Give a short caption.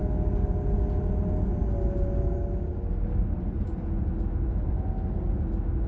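Inside a moving city bus: steady low engine and road rumble with a faint wavering whine and light rattles.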